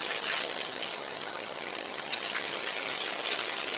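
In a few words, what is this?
rushing water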